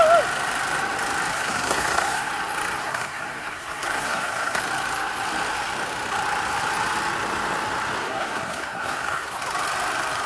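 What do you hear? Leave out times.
Small Honda go-kart engine running under the driver, its pitch rising and falling slowly as the kart speeds up and slows through the corners.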